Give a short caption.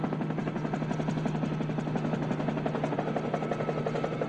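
A steady, rapidly chopping machine drone with a low hum.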